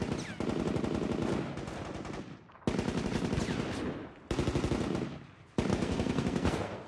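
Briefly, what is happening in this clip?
Automatic gunfire in about five long bursts.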